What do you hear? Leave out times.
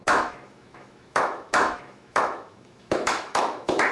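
A slow clap.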